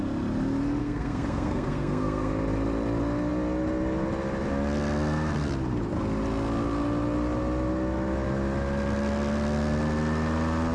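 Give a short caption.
Scooter engine pulling through traffic. Its pitch climbs as it accelerates.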